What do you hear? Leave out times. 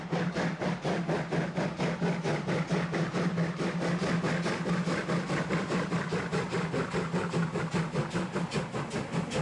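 A train running close by: a steady low drone under a rapid, even clicking that keeps up throughout.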